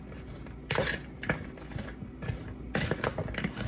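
Metal spoon stirring mayonnaise and cucumbers in a mixing bowl: soft wet mixing with irregular knocks and scrapes against the bowl, the sharpest about a second in, about three seconds in and near the end.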